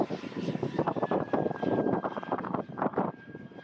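Radio-controlled model J-10 jet flying overhead: its motor's thin, high whine drifts slowly down in pitch under a loud, gusty rushing noise.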